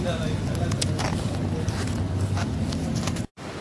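A steady low rumble with brief snatches of a voice. The sound cuts out completely for a moment near the end.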